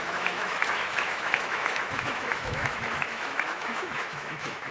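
Audience applauding, a steady patter of many hands that thins out near the end.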